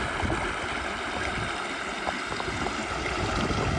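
A shallow stream running over stones, faint and steady.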